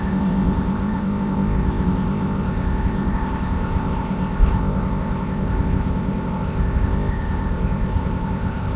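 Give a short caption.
1992 John Deere 318 garden tractor's two-cylinder Onan engine running steadily while its front snowblower throws wet, heavy snow, with a steady whine over the engine.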